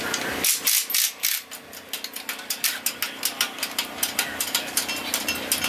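Cordless impact driver working bolts on an engine hung from a hoist: a rapid, irregular clatter of sharp metallic clicks starting about half a second in.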